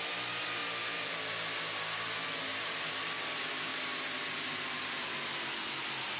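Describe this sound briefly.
Supercharged 575 cubic-inch engine of a modified two-wheel-drive pulling truck, with a 14-71 blower, running flat out under load as it drags the sled. The pitch sags slowly over the pull.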